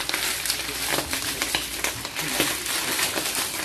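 Sardine mixture sizzling in hot oil in an aluminium wok, a steady hiss with many small pops.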